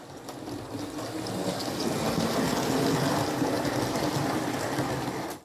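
Electric model steam train with coaches running past on the track: the rumble and clatter of the wheels and the motor. It grows louder as the train nears, then cuts off abruptly shortly before the end.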